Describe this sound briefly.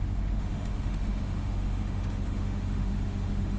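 Bus engine running as the bus drives, heard inside the passenger cabin.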